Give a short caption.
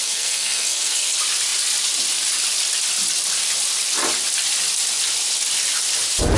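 Shower spray running with a steady hiss.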